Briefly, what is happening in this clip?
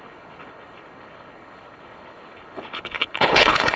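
Desert bighorn sheep moving on rocky ground close to a trail camera's microphone: crackling, crunching bursts of hooves on rock and grit.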